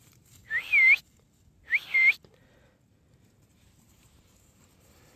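Two short whistles calling the dogs, about a second apart. Each is a quick upward swoop followed by a wavering note.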